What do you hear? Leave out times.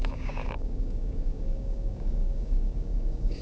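Land Rover Discovery 3 driving along a sand beach, heard from inside the cabin as a steady low rumble with a faint steady drone.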